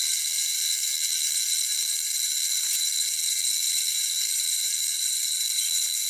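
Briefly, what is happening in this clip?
Horizontal centrifuge spinning a mould of freshly poured molten aluminium for centrifugal casting. It gives a steady high-pitched mechanical whine with a fast, fine rattle.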